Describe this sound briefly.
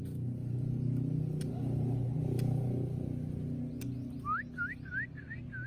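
A motor engine running steadily and loudly.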